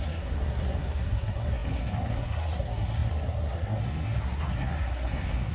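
Mirage volcano attraction erupting, fire jets blazing: a loud, steady, deep rumble with no breaks.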